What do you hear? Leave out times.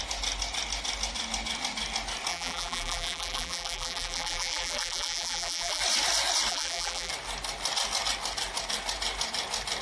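Plastic model of a single-cylinder diesel engine running, its flywheel spinning, making a fast, even mechanical clatter.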